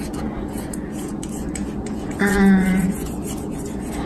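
Spoon scraping cake batter out of a stainless steel mixing bowl, a faint, scratchy rubbing. About two and a half seconds in, a brief voice holds one low note for under a second.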